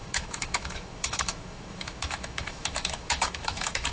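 Typing on a computer keyboard: a quick, irregular run of keystrokes entering a terminal command, with one sharper key press a little over three seconds in, over a steady low hum.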